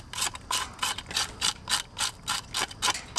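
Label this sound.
fish scaler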